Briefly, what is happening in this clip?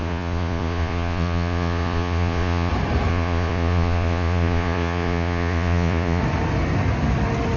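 Diesel engine of a concrete mixer truck pulling away and driving past, a low rumble that grows steadily louder as it approaches.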